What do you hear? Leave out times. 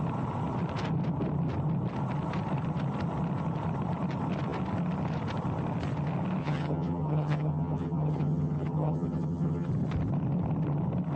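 Steady wind rushing over the microphone of a handlebar-mounted action camera on a fast road-bike descent, a low, even roar with no let-up.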